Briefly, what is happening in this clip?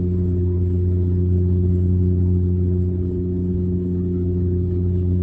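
Inside the cabin of a Porter Airlines De Havilland Dash 8 Q400 turboprop in flight: the steady low hum of the propellers and engines, with a faint high whine above it.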